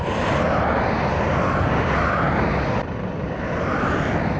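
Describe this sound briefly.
Motorway traffic passing close by: vehicles sweep past one after another in slow rising and falling whooshes over a steady road rumble. The sound changes abruptly several times.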